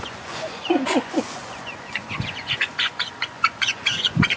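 Young Golden Comet chickens peeping in a galvanized stock-tank brooder as they are caught by hand: many short, high calls coming thick and fast in the second half, with a couple of low thumps.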